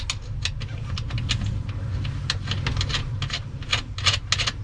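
Irregular light clicks and rattles of hands handling battery cables and terminal hardware on top of a boat battery, a few per second, over a steady low hum.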